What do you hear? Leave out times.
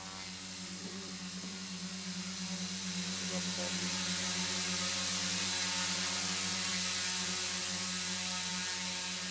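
Tricopter's electric motors and propellers running in flight, a steady pitched hum over a hiss.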